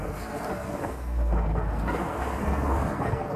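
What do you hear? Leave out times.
Wind rumbling on the microphone aboard an outrigger fishing boat at sea, over the wash of the sea and a steady low engine hum.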